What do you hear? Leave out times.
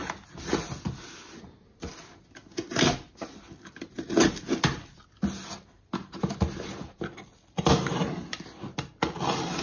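Utility knife slicing packing tape on a cardboard box, with scraping, tearing and knocks of cardboard as the flaps are pulled open, in short irregular strokes with brief pauses.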